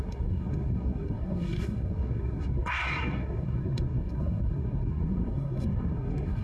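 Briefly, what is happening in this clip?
Steady low road rumble inside a moving car's cabin.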